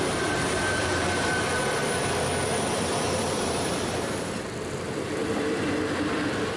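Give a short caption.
Two-car diesel multiple unit running past at speed.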